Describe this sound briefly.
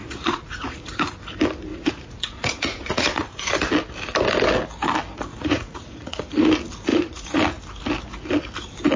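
Teeth biting into a large clear block of hard ice held at the mouth.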